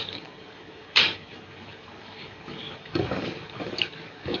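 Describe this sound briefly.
Fingers mixing and scooping rice on a stainless steel plate, with irregular small taps, clicks and scrapes against the metal and a few louder knocks.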